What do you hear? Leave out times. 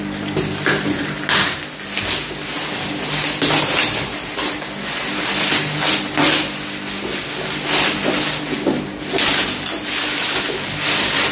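Items being handled and unpacked.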